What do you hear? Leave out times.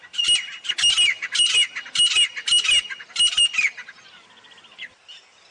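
Grey francolin calling: fast runs of sharp, high, repeated notes in four bouts with short pauses between them, the last bout the loudest and densest.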